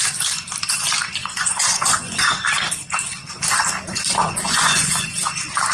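Dry leaves and ground litter crunching and rustling underfoot: a dense, irregular run of short crackles.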